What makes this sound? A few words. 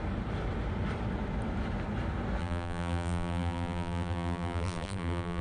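background noise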